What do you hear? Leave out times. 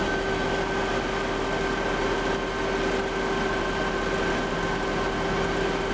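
Bullard Dyn-Au-Tape vertical turret lathe running: a steady mechanical hum with a constant whine held on one pitch.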